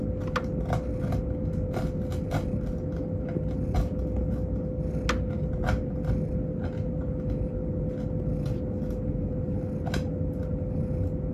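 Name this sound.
room tone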